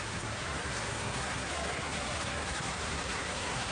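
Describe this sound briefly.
Steady rain falling on the street and parked cars, a continuous hiss with a low rumble underneath.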